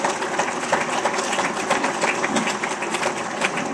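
Audience applauding: many people clapping at once, steady and dense.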